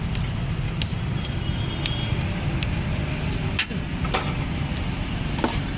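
Steady low rumble of road traffic, with scattered sharp metallic clicks and clinks, one longer clatter near the end.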